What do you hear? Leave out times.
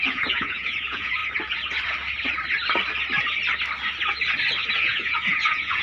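A large flock of seven-week-old chickens calling and clucking in a dense, continuous chorus.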